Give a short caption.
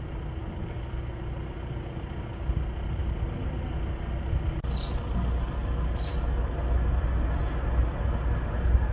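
Steady low outdoor rumble.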